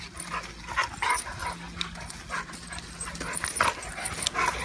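Two dogs play-fighting, giving a string of short, quick vocal sounds through the tussle.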